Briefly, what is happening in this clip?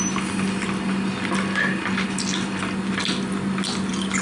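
Knife and fork clicking and scraping on a plate now and then as meat is cut, with a few brief squeaks, over a steady low hum.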